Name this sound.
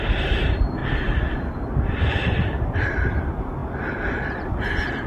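breathing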